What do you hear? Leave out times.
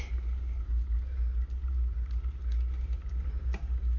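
Wind and trail vibration on the microphone of a camera riding a mountain bike up a dirt trail.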